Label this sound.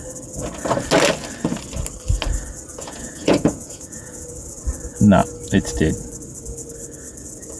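microphone handling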